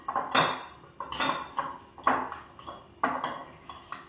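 A spoon scraping and clinking against a bowl as butter and chopped parsley are mixed, in a run of uneven strokes.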